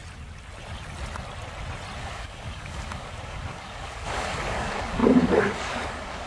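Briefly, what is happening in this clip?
Water splashing and churning as an antelope and wild dogs thrash through a river, with wind buffeting the microphone.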